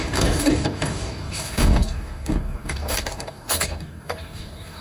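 Maruti Zen's car door being opened and shut as someone gets into the driver's seat, with a low thump about two seconds in, followed by a few lighter clicks and knocks from inside the car.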